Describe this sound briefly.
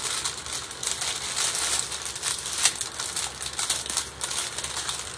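Plastic packaging crinkling and rustling as it is handled.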